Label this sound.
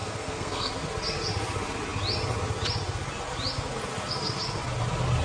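chirping, engine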